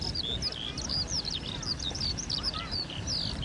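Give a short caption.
A flock of small birds calling overhead: many quick, high, hooked chirps overlapping without pause, over a low steady rumble.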